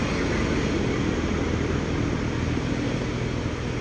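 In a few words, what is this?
engine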